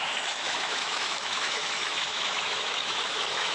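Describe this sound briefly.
Steady rushing and splashing of water in a koi pond crowded with koi at the surface.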